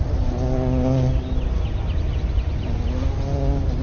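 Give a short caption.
Nature ambience: a steady high insect drone.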